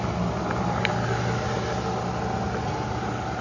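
Carnival cruise ship under way at sea: a steady low rumble with a rush of churning water from its wake, fading slightly towards the end.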